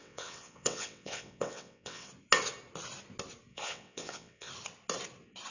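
Metal spoon stirring dry cake mix of flour and cocoa powder in a bowl, scraping against the bowl in short strokes about three times a second.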